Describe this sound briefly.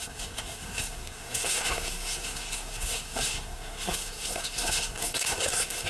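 Paper tags and journal pages being handled. The sound is quiet and made up of scattered rustles, light clicks and taps.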